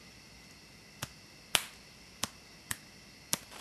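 Five sharp clicks, spread over about two and a half seconds, as a finger flicks the head of a homemade strike-anywhere match coated with toy cap-gun cap compound. The last flick sets it alight.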